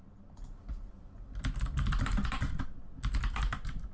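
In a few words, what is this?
computer keyboard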